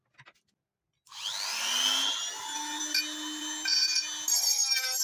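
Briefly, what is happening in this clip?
Handheld rotary tool with a grinding stone spinning up.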